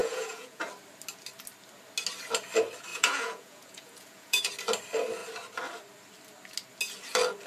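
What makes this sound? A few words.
stirring spoon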